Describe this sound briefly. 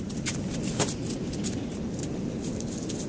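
Short, irregular scraping strokes on a concrete floor as a hand scraper blade works caked soil loose, over a steady low background noise.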